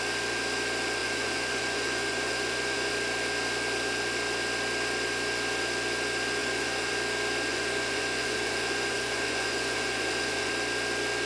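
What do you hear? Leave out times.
Small DC motor running steadily with a high whine, turning plastic pulleys through rubber-band belts.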